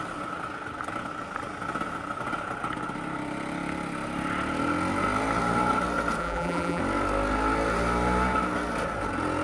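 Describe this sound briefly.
Vespa PX 150's two-stroke single-cylinder engine heard from the handlebars.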